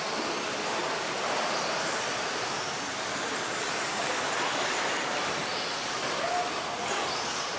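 Electric 2WD short course RC trucks racing on a dirt track: a steady wash of motor whine and tyre noise, with a few higher whines rising and falling as trucks speed up and pass.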